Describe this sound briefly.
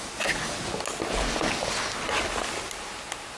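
Soft footsteps on carpet and handling noise from a handheld camera as it is carried across a room: scattered light clicks and knocks.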